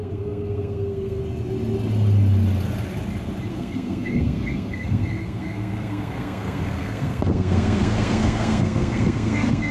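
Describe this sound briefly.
Diesel engines of DB Class 648 (Alstom Coradia LINT 41) multiple units running at a station platform.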